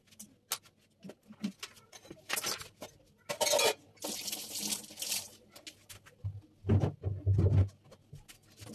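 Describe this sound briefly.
Washing up: steel bowls and pots clanking and knocking against one another.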